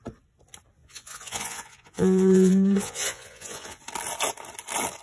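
Wax paper crinkling and rustling as it is handled and crumpled. A little over two seconds in there is a short, steady hummed note from a voice.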